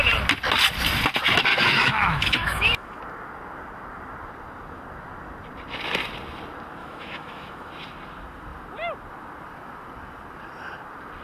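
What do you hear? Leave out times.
Outdoor snowboarding sound.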